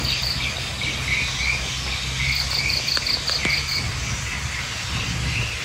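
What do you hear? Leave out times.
Insects chirping.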